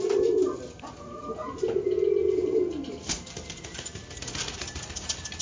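Domestic pigeons cooing twice, the second coo longer and dropping in pitch as it ends. From about halfway in comes a fast run of flutters and clicks as a pigeon flaps its wings in the wire cage.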